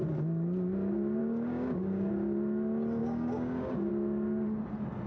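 Porsche 911 GT3 RS (991.1) naturally aspirated flat-six breathing through a Sharkwerks aftermarket exhaust, heard from inside the cabin. The engine pulls up through the revs, with quick upshifts about two and about four seconds in, then holds a steady cruise; its note is a little bit more throaty.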